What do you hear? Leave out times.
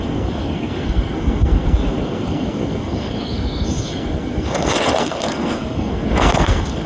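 Footsteps on the forest floor.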